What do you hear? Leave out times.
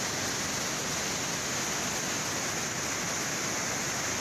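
River in flood pouring through a weir's floodgate: muddy water rushing and churning in a loud, steady rush at extreme, flood-alert flow.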